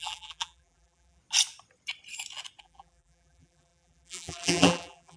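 Small scrapes and ticks as fingers and tools work metal vape coil wire and atomizer parts, with a louder rustle about a second long near the end.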